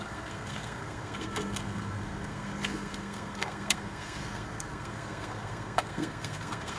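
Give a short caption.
Small plastic wire connectors being pushed by hand into the sockets of a replacement CD laser unit: a handful of sharp clicks at irregular intervals with light handling of the leads, over a faint steady hum.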